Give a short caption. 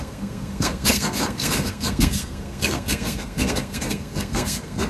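Sharpie permanent marker writing on paper: faint, quick, short strokes of the felt tip, one after another, as words are lettered.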